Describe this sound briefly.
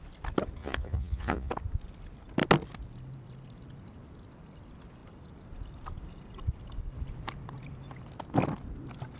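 Water being poured from plastic bottles into the filler neck of an aluminium radiator, filling it for a gravity leak test, with sharp crackles and knocks from the plastic bottles.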